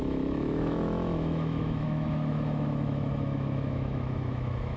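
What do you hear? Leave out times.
KTM motorcycle engine running under way, its revs climbing and dropping back several times as the rider works the throttle and gears.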